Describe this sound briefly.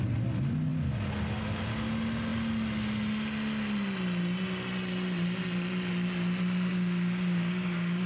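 Turbocharged diesel pickup engine running flat out while pulling a weight-transfer sled, one heavy steady drone.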